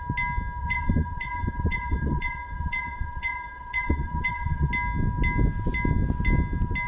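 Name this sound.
passenger train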